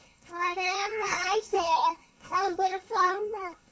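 A young child singing in a high voice, several drawn-out notes in short phrases with brief pauses between them.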